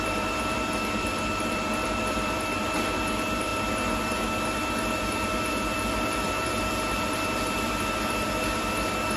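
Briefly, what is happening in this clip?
Pulsed TIG arc welding stainless steel on a turning rotary table: a steady high-pitched hum over a steady hiss.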